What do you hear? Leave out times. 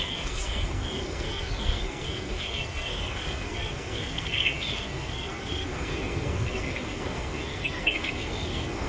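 Outdoor ambience: an insect chirping in a rapid, even pulse throughout.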